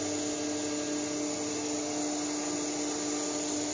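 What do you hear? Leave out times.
Muller Martini Panda clamp binder and gatherer line running.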